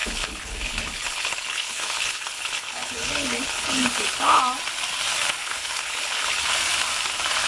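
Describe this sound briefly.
Bok choy sizzling steadily in a frying pan of hot oil and ginger as it is stir-fried.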